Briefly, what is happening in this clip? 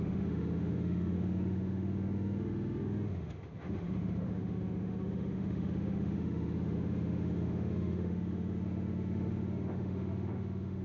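Vehicle engine running while driving.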